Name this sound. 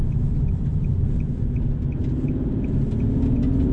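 car engine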